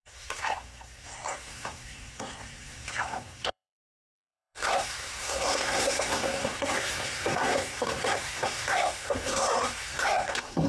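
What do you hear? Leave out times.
Pumpkin pieces frying in a steel kadai, with a steel spatula scraping and clinking against the pan as they are stirred.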